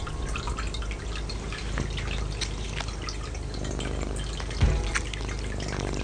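A cat licking a Churu paste treat from the tip of its tube: a run of small, irregular wet clicking laps. A dull thump about four and a half seconds in.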